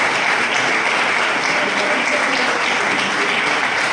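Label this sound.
applause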